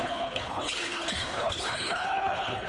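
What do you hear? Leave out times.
Basketball game in a gym: a basketball bouncing on the hardwood court, with the voices of players and spectators echoing in the hall.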